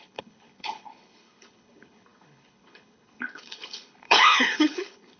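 A woman's throat noises: a couple of short mouth sounds near the start, then, about four seconds in, a loud, rough throat sound lasting under a second that falls in pitch, the loudest thing here.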